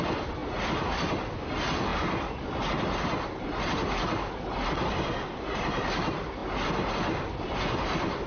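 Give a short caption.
Japanese level-crossing alarm ringing.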